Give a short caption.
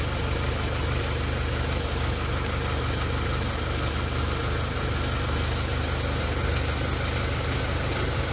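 A vehicle's engine idling steadily.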